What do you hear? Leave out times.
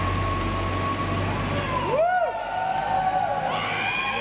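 Kubota utility vehicle's engine running steadily at low speed as it drives over a cardboard bridge.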